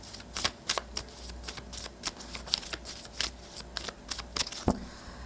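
A deck of animal oracle cards being shuffled by hand: a run of quick, irregular card clicks and flicks, with one louder snap about five seconds in.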